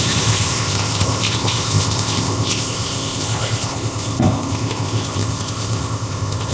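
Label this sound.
water tap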